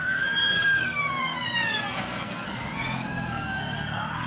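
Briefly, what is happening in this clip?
Several police sirens wailing at once, their slow rising and falling tones crossing over one another, with vehicle engines running underneath.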